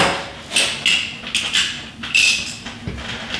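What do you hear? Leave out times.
About ten irregular metallic clinks, each with a short ring, from a wrench and socket working a long steel bolt that presses a rubber bushing out of a steering stabilizer clamp.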